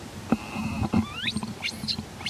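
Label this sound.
monkey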